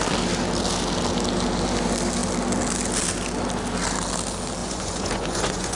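Paper wrapping crinkling and rustling in scattered bursts as it is peeled off a chilled chocolate biscuit log, over a steady background hum.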